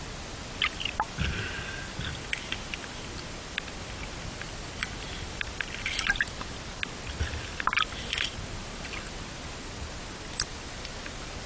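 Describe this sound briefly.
Underwater sound in shallow rocky sea: a steady hiss with scattered sharp clicks and knocks.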